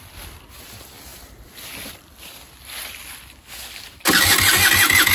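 Peugeot Elystar 50 TSDI scooter's air-cooled 50cc two-stroke engine doing a cold start after a month standing: a few seconds of faint knocks, then about four seconds in it catches at once and runs loudly with a fast rattling beat.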